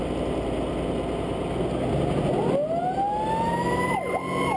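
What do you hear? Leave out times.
Fire truck's diesel engine running as the truck pulls out.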